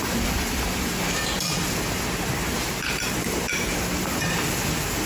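Stainless steel tongs clinking against a porcelain plate and steel steamer tray while marinated chicken pieces are arranged. There is one sharp clink a little under one and a half seconds in and a quick run of several more from about two and a half to four seconds in.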